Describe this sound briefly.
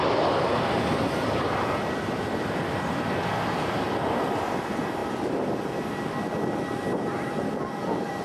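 Boeing 737-800's CFM56-7B jet engines at takeoff thrust, a loud, dense noise that slowly fades as the aircraft moves away.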